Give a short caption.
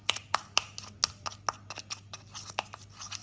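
Spatula stirring and scraping thick cream around a plastic bowl.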